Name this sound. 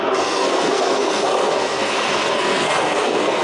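train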